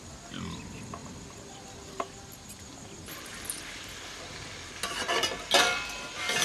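Food frying in an iron karahi over a wood fire: a faint sizzle, then in the last two seconds loud metal clatters and scrapes of a spatula and steel lid against the pan.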